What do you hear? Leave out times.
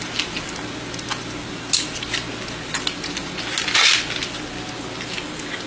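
Scattered small clicks and taps of a spoon in a plastic food bowl.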